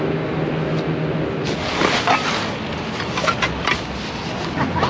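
Nylon fabric rustling and several sharp clicks as a folding camp chair is assembled and its stuff sack handled, the loudest click about four seconds in, over a steady low hum in the background.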